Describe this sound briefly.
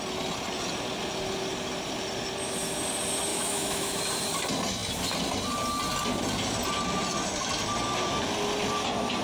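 Farm machinery running: the engines of a JCB telehandler and a tractor working.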